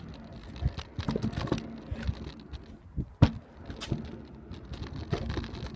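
Handling noise from a hand-held phone camera being carried while walking: scattered clicks, knocks and rustles, with one sharp knock a little past halfway.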